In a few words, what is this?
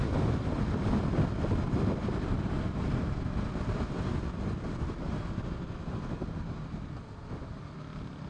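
motorcycle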